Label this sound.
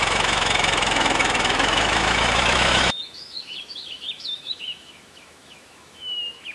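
tractor engine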